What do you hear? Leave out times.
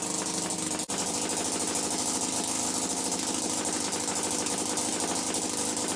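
Homemade single-cylinder two-stroke opposed-piston model engine (22 mm bore, 24 mm stroke) running steadily on its own under power, with a rapid even beat.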